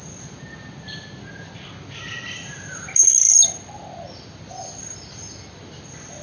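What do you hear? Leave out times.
Blue-crowned hanging parrot (serindit) giving short, shrill, very high calls, calling out to a rival.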